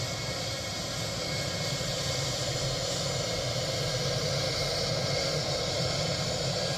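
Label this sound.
propeller plane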